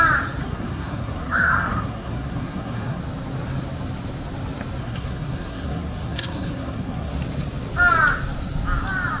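A crow cawing: two caws near the start and two more about seven and a half seconds in, with faint high chirps of a small bird in between.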